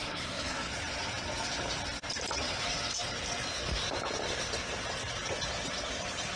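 A few brief scrapes and knocks, about two and a half and four seconds in, over a faint steady hiss: a large Japanese pond turtle being grabbed and handled, its shell and claws against a hand and a jar.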